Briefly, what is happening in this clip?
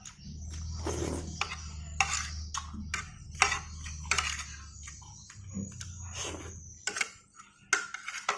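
Eating sounds: a metal spoon clinking and scraping on a plate in many short, sharp strokes, along with chewing and lip-smacking.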